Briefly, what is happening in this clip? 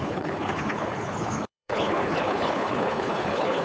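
Alstom Citadis Dualis tram-trains, two coupled units, running past at steady speed.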